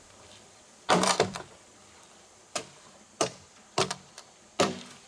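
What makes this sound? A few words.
chopping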